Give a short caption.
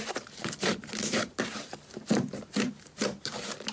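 Slime squeezed, kneaded and poked by hands, making a quick, irregular run of squishy clicks and pops.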